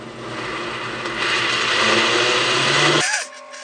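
Countertop blender running, blending soaked cashews, onion and almond milk into a cheese sauce. The motor gets louder about one and a half seconds in, then cuts off suddenly about three-quarters of the way through.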